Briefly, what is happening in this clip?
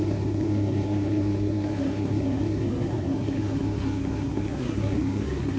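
Small boat's motor running steadily under way, with water and wind noise.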